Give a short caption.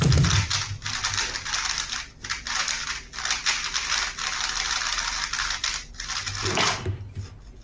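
3x3 speed cube being turned very fast by hand: a dense, rapid clatter of clicking layer turns.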